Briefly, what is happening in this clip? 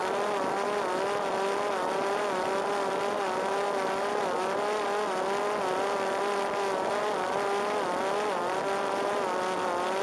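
Parrot Disco drone's electric motor and pusher propeller whining steadily in flight, the pitch wavering slightly up and down, over a steady hiss.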